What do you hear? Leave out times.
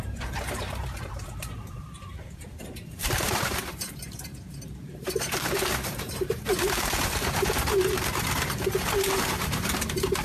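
Racing pigeons cooing over and over, mixed with brief splashes and wing flaps as they bathe in a shallow basin of water.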